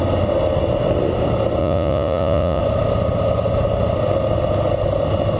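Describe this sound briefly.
Harley-Davidson Fatboy Lo's air-cooled V-twin engine running steadily under way, heard from a camera mounted on the bike.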